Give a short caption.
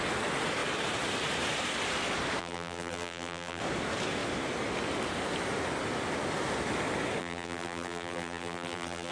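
Surf breaking and washing around the angler, with wind rushing over the microphone.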